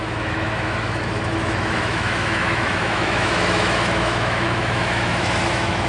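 Truck cab at highway speed: a steady drone of engine hum and road noise, swelling slightly midway.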